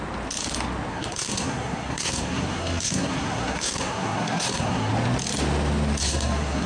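Socket ratchet on an extension running a beadlock ring bolt down, its pawl rasping in a short burst on each swing, about eight strokes a little under a second apart. The sound cuts off suddenly near the end.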